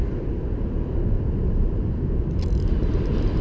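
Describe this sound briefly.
Wind buffeting the camera microphone, a low fluctuating rumble with a few faint ticks.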